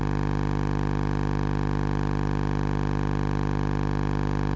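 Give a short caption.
A loud, steady hum made of many tones, strongest low down, that does not change at all throughout. It has none of the rise, fall and breaks of voices chanting.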